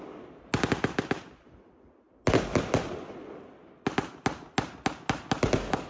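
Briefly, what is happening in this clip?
Pyrocentury El Senor compound firework cake (144 shots, 25 mm) firing.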